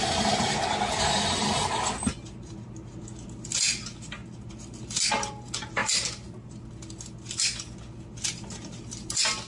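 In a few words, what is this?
scissors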